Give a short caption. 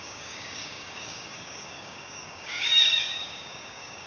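An animal calling outdoors.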